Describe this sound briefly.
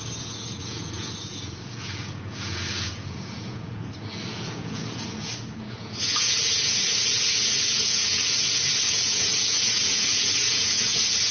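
Shirogami carbon-steel nakiri blade scraping back and forth in slurry on a wet King 6000-grit whetstone, repeated sharpening strokes that remove the burr raised on the 1200 stone.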